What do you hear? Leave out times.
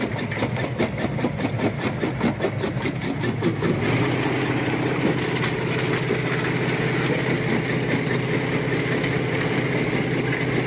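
Stone crusher running with a steady engine drone.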